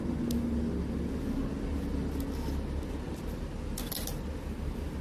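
Steady low background rumble with a couple of light clicks as small USB 3.0 female-to-female adapters are handled between the fingers. The sound drops out completely for a moment near the end.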